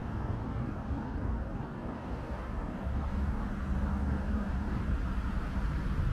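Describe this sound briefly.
Street traffic noise: cars running on a town street, a steady low rumble with a hiss of road noise above it.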